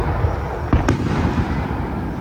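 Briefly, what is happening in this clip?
Aerial fireworks shells bursting at a distance: about eight sharp bangs at uneven intervals, some in quick pairs.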